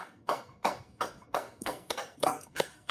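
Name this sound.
clapping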